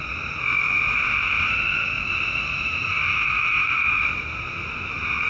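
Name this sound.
animal calls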